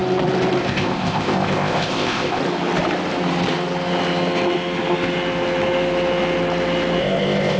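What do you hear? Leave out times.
Speedboat engines running at speed, their engine notes held at several pitches and shifting as the boats pass, over the rush of water and spray from the hulls.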